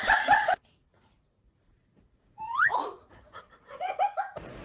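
People laughing in short repeated bursts, stopping abruptly less than a second in; after a quiet gap a short rising squeal, then another brief run of laughter near the end.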